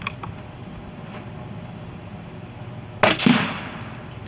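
A single shot from an Umarex Gauntlet .25 PCP air rifle: a sharp, loud report about three seconds in that dies away over about a second, with a quieter second knock right after it. There are a few faint clicks near the start.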